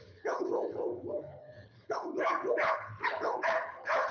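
Shelter dog barking repeatedly: a longer run of barks starting about half a second in, then a quick series of sharp barks, about two a second.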